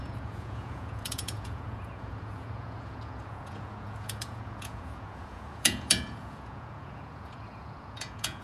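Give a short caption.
Hand socket ratchet clicking in short, irregular runs as it turns the lug nuts holding a wheel spacer to a truck's front hub.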